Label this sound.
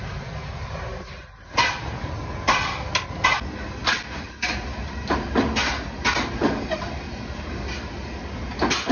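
metal blades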